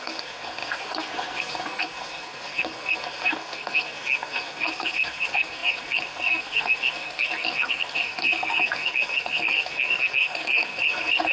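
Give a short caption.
Frogs calling.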